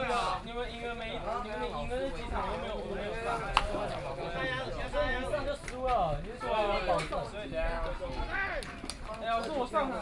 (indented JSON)
{
  "title": "羅東鎮仁愛里, Yilan County - Softball game",
  "date": "2014-07-27 13:41:00",
  "description": "Softball game, Hot weather, Traffic Sound\nSony PCM D50+ Soundman OKM II",
  "latitude": "24.69",
  "longitude": "121.75",
  "altitude": "11",
  "timezone": "Asia/Taipei"
}